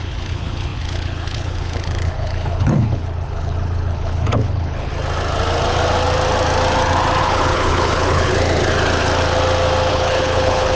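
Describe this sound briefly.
Fiat Seicento Sporting's 1.1-litre four-cylinder petrol engine and tyres on the road, a steady low drone while driving, with scattered short knocks and two louder thumps.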